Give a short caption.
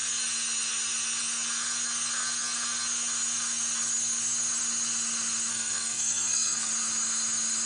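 Pencil grinder spinning a burr at high speed inside the port of a chainsaw cylinder: a steady whine with a scraping, grinding hiss as the port wall is ground to shape.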